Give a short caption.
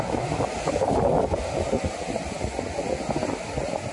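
Wind buffeting the microphone: an irregular low rumbling noise with no distinct events.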